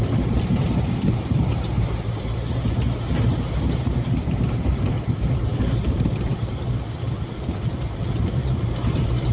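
Car driving along a rough unpaved dirt road, heard from inside the cabin: steady low engine hum mixed with the rumble of the tyres on the uneven surface.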